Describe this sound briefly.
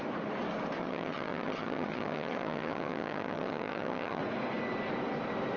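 Steady, loud mechanical noise with scattered sharp metallic clicks and cracks and a faint high squeal running through it.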